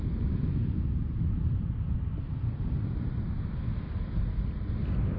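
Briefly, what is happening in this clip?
Wind buffeting an action camera's microphone on a selfie stick in flight under a tandem paraglider.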